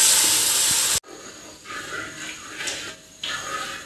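Sizzling hiss as hot brown syrup is poured into a hot pan and stirred with a wooden spatula. It cuts off suddenly about a second in, leaving faint scraping and stirring.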